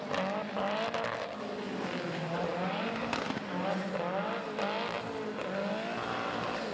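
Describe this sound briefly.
A small hatchback's engine is driven hard through a timed cone course.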